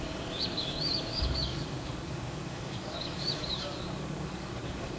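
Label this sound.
bird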